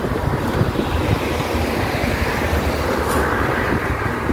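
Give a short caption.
Wind rushing over the microphone of a moving bicycle, with street traffic noise beneath.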